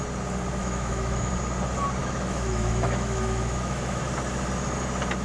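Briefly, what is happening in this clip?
Case N Series backhoe loader's diesel engine running under load while the backhoe digs.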